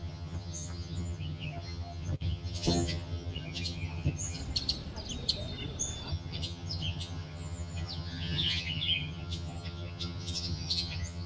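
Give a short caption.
Several small birds chirping and singing.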